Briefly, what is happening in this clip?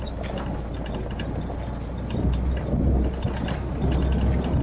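Military jeep driving along a gravel track: engine running under a heavy low rumble, with rattles and knocks from the body and fittings.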